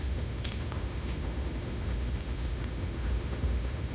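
Akara bean fritters frying in hot fresh oil in a small pan, a steady faint sizzle with a couple of small ticks.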